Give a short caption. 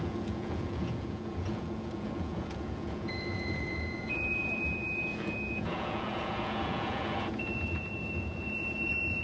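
Diesel locomotive running steadily as it rolls slowly along the track, with a low, even hum.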